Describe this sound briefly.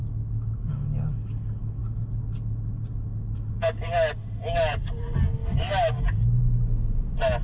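Off-road SUV engine droning steadily, heard from inside the cabin while driving.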